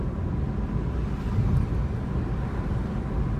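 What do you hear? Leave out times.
Steady engine and road rumble of a car driving through city traffic.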